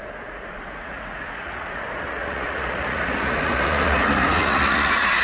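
SNCF BB 22200-class electric locomotive and its Corail coaches approaching and passing at speed. The rushing rumble of the train grows steadily louder from about two seconds in.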